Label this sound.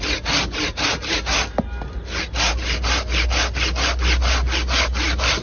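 hand saw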